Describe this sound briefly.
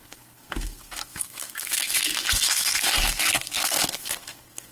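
Foil wrapper of a Topps Chrome Mini trading-card pack being torn open and crinkled by hand. The sound comes in several separate rustling stretches.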